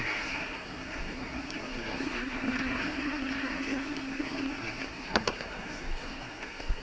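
Choppy bay water splashing and lapping against a plastic Hobie Revo 13 kayak hull as it is paddled. Three sharp knocks come in the last two seconds or so.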